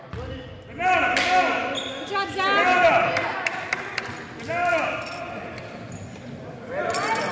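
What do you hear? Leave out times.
Basketball bouncing on a hardwood gym floor during a youth game, with short shouts from players and spectators now and then, all echoing in the large hall.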